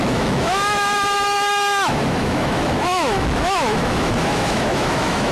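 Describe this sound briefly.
Loud rush of wind buffeting the microphone on a flying roller coaster in motion.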